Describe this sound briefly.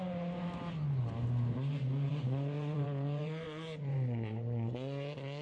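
Rally car engines revving hard, their pitch climbing and dropping again and again with the throttle and gear changes as the cars slide past.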